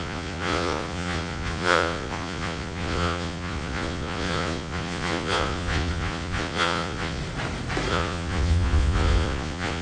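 A man panting hard during a fast-feet footwork drill, with his shoes tapping and scuffing on the floor in an irregular quick rhythm.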